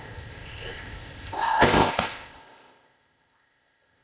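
A ceremonial rifle volley from a police guard of honour giving a gun salute: a loud, slightly ragged crack just after a short shouted command, with a second shot a moment later.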